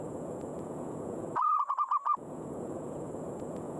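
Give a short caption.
Zebra dove (perkutut) lure call.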